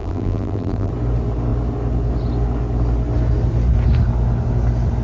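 Low, steady outdoor background rumble with no distinct event in it.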